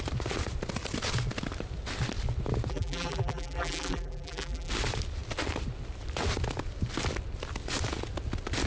Walking on snow in woods Figuried
Recorded this on my Tascam Dr60D using my Rode NTG2 Shotgun mic. Just me walking through some snow we got yesterday